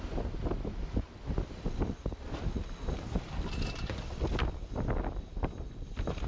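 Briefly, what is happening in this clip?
Heavy wind buffeting the microphone aboard a sailboat under way in a breeze, with irregular knocks and clicks from gear and crew moving in the cockpit.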